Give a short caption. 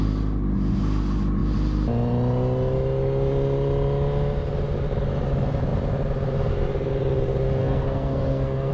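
Inline-four liter-class sport motorcycle engine.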